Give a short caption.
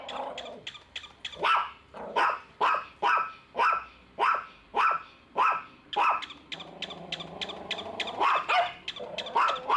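Small dogs, a Yorkshire Terrier and a Chihuahua, barking rapidly and repeatedly at a plush toy dog, a run of sharp yappy barks with a couple of short pauses.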